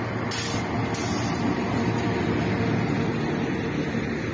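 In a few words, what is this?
train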